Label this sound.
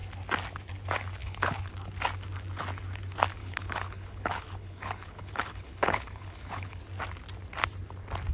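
footsteps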